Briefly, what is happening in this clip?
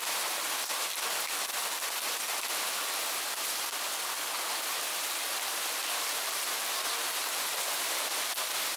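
Steady hiss with many light ticks and crackles scattered through it; no distinct bird calls stand out.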